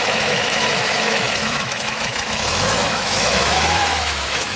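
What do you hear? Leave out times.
Pinzgauer off-road truck's engine revving as it ploughs through deep snow on chained wheels, its note rising and falling with a whine that sweeps up and down in pitch.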